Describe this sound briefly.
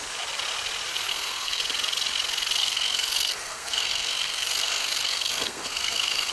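Japanese ryoba pull saw cutting down the cheek of a tenon in a softwood 4x2: runs of quick, hissing saw strokes.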